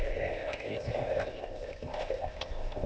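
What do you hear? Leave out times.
Muffled underwater pool sound through a submerged camera: steady churning and bubbling water from swimmers moving around it, with a few faint clicks.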